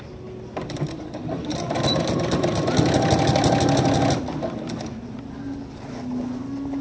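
Electric domestic sewing machine stitching a long straight seam through two layers of cotton. The needle runs at a fast, even clatter from about half a second in, then stops and goes on more slowly and quietly with a low motor hum.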